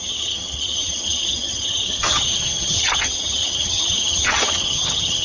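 Rainforest insect chorus, crickets trilling steadily in a high pulsing band, broken by four sharp taps about a second apart as a Rivulus killifish flips and lands on the wet leaf litter.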